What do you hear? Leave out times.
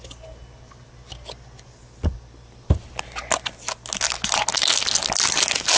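A foil trading-card pack wrapper being torn open and crinkled: a few light clicks.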